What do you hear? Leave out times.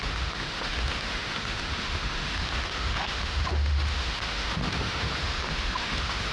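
Steady rain falling on forest leaves and a stream's surface.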